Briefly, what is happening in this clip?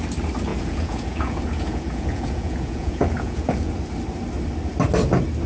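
Water boiling in a pot.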